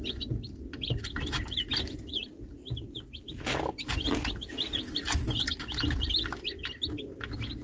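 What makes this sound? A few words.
chicks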